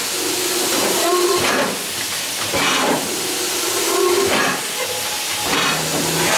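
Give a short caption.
Steam locomotive chuffing slowly.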